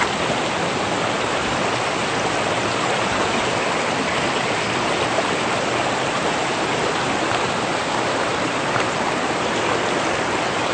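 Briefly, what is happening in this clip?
Shallow mountain stream running over rocks: a steady rush of water.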